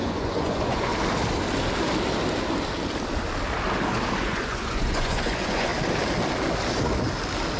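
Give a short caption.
Sea surf washing against rocks, with wind on the microphone.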